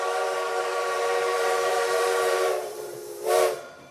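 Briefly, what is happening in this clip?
Train whistle sounding a chord of several notes over a breathy hiss.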